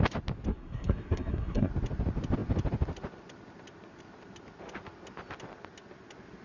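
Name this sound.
capercaillie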